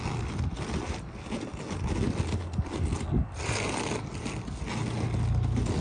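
Heavy vinyl of a deflated inflatable slide rustling and scraping as it is handled and folded by hand, with a bout of louder rustling about three seconds in, over a low rumble.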